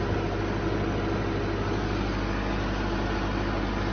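Massey Ferguson 385 tractor's four-cylinder diesel engine running steadily under load, pulling a rotavator through the soil.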